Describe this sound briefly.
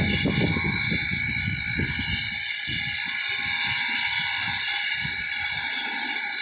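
Two standing steam locomotives hissing steam.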